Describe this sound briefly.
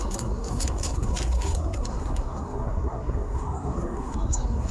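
Small birds chirping and calling in short, scattered notes, with scattered clicks, over a steady low rumble that is the loudest sound throughout.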